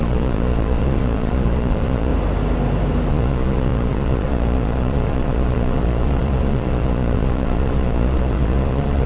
Sound effects > Objects / House appliances
Subject : A portable home dehumidifier OLS12-009-1 by Finether. Date YMD : 2025 06 05 Location : Albi France Indoors. Hardware : Tascam FR-AV2, Two Rode NT5. Left/mic 1 = 2cm away front facing. Right/Mic 2 = 30cm away rear facing. Weather : Processing : Volume adjusted independently. Phase inverted one microphone. You may also want to play around solo-ing one channel, or mixing both into a mono sound.
220v, 50hz-electrisity, Dehumidifier, Finether, FR-AV2, home-appliance, indoors, NT5, OLS12-009-1, Rode, Start-Finish, Tascam, ventilation